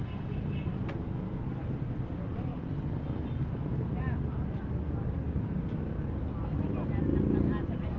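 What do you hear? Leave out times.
Busy street ambience: a steady rumble of traffic engines, with passers-by talking in the background.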